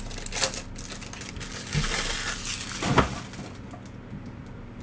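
Silver foil wrapper of a baseball trading-card pack being torn open and crinkled in the hands, with a sharp crack about three seconds in. The crinkling stops after about three and a half seconds.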